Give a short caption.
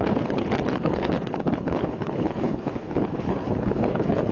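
Wind buffeting the microphone on a sailboat under way: a loud, steady rushing noise broken by many sharp crackles and pops from the gusts hitting the mic.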